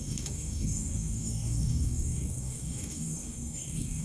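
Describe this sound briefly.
Steady high-pitched insect buzzing over a low rumble, with short rapid chirping trills.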